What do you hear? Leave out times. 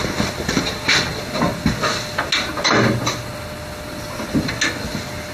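Planer hood of a MiniMax CU300 combination machine being raised and lowered, its linkage to the safety switch clicking and clunking. Light scattered clicks.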